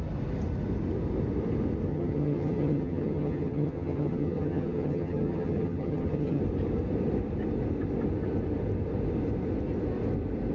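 Jet airliner cabin noise: the engines and rushing air heard from a window seat as a steady low rumble.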